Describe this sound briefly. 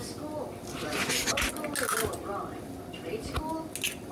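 Eggs being cracked and handled over a plastic mixing bowl: scattered sharp knocks and clicks of shell against the rim.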